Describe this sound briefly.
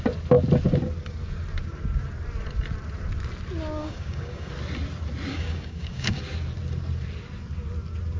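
A cluster of honeybees buzzing steadily around comb being cut out by hand.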